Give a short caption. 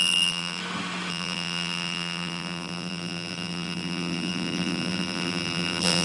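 Metal lathe boring out a steel workpiece, the cutting tool squealing with a loud high-pitched whine that steps up slightly in pitch.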